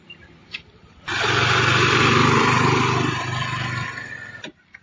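Motor scooter's small engine running as the scooter rides off, starting suddenly about a second in and cutting off near the end.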